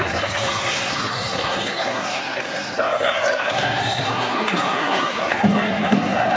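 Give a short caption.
Basketball game sound from a hardwood court in a hall: the ball bouncing, short sneaker squeaks and players' voices calling out over the arena background.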